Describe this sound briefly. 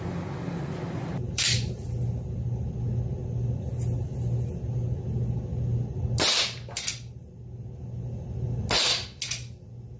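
Hahn 45 CO2 BB revolver, a single-action replica of the Colt Peacemaker, firing nine loud shots: a lone first shot.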